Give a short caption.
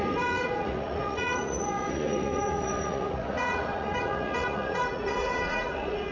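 Car horns honking in a series of held blasts over the steady noise of a crowd's voices.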